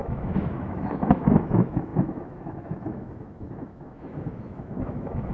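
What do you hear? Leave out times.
Thunderstorm.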